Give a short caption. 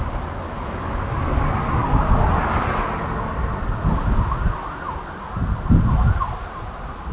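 New Holland T7.210's 6.7-litre six-cylinder diesel engine running, its low rumble swelling and easing, with a whine over it that glides up and down in pitch.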